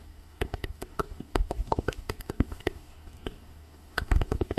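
Inaudible whispering close to a microphone: scattered soft mouth clicks, with a short cluster of louder clicks about four seconds in.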